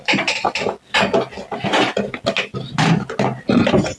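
Milk pouring from a carton into a bowl of oatmeal, followed by a scattering of soft knocks and clicks as the carton and dishes are handled.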